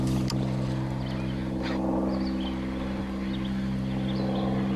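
Small boat motor humming steadily at a constant speed, with a single sharp click about half a second in.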